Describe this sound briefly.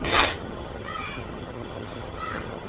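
A crow cawing.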